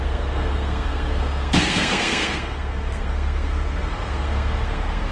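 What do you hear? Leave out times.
A heavy rotator tow truck's diesel engine running steadily.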